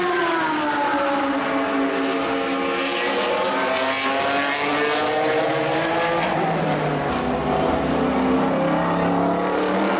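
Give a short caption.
Le Mans prototype race car engines at racing speed, the engine note falling and rising several times as the cars brake, shift gears and accelerate on the circuit.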